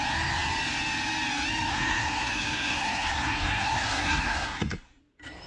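GEPRC Cinelog35 cinewhoop's brushless motors and ducted props whining, the pitch wavering with throttle. About four seconds in, the whine drops in pitch and cuts out almost completely for half a second, then spools back up with a rising pitch as the throttle comes back.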